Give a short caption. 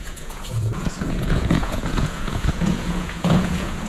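Footsteps climbing hard stairwell steps.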